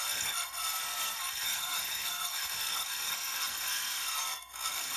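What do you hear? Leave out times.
Dressing stone held against the spinning abrasive wheel of a Power Fist bench-mounted chainsaw chain grinder: a loud, steady, high-pitched grinding with a few brief breaks, cleaning glazing off the 1/8 inch wheel.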